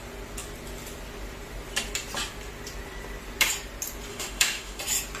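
Fork and spoon clinking and scraping against a plate while eating rice, about eight short light clinks spread over the second half.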